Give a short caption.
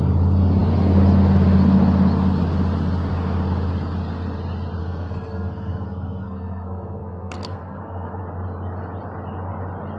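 Road traffic.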